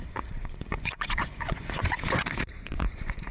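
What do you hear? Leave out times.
Waves and surf wash splashing right at the microphone.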